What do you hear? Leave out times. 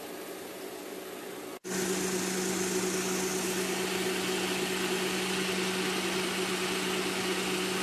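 Perodua Kelisa's engine idling with the air-conditioning compressor running.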